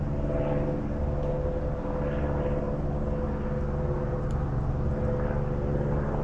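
A steady engine drone, holding an even pitch throughout.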